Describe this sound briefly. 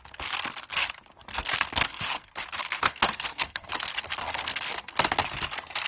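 Fingers picking at and tearing open a cardboard door of a chocolate advent calendar, with crackling card and crinkling foil, close to the microphone.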